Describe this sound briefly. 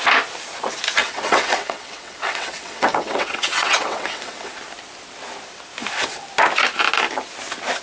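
Paper pages of a printed booklet being turned by hand: a run of short rustles and swishes.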